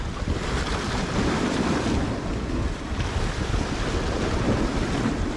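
Choppy sea waves breaking and washing against the rocks at the water's edge, with strong wind buffeting the microphone in a heavy low rumble.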